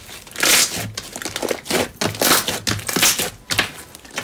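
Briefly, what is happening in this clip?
Slime being stretched, pulled apart and squished by hand, giving dense sticky crackles and tearing sounds in quick clusters.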